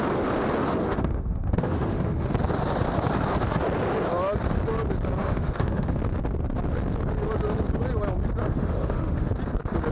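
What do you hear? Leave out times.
Airflow buffeting the camera microphone in flight under a tandem paraglider.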